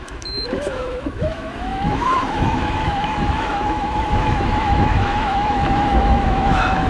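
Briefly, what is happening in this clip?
Electric mountain bike's Shimano EP8 mid-drive motor whining under pedal assist.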